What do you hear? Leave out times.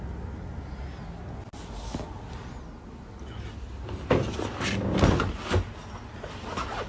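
A broom sweeping a hard laminate floor.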